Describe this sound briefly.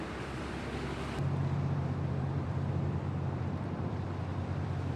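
Motorboat engine humming over steady wind and water noise.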